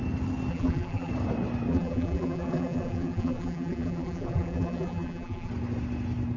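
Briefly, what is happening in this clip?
Snowmobile engine running at a steady cruising speed.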